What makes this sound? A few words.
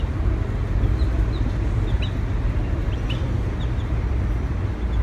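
chick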